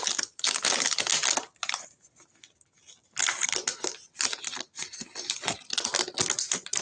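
Baseball card pack's crinkly wrapper being handled and torn open, in two spells of crackling with a quiet gap of about a second and a half between them.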